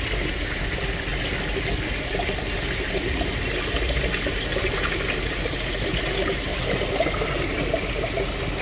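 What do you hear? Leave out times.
Tiered rock waterfall pouring and splashing steadily into a koi pond, a constant trickling rush.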